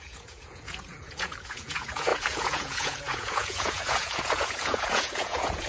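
Footsteps squelching and splashing through shallow muddy water on a waterlogged path, an irregular run of wet slaps that gets louder about two seconds in.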